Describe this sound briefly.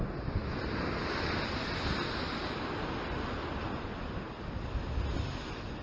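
Ocean surf surging and foaming over coastal rocks, with wind buffeting the microphone.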